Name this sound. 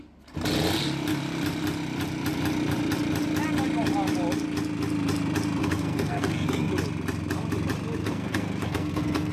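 motorcycle engine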